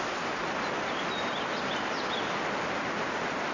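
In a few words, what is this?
footsteps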